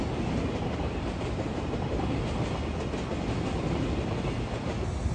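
A train running on the station tracks: a steady rumble with faint clicking of wheels over the rail joints.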